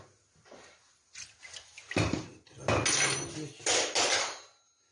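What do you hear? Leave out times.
An enamel cooking pot and its lid clattering and scraping against a stainless-steel sink as the hot pot's bottom is set in cold water to finish the steamed buns and the lid is lifted off.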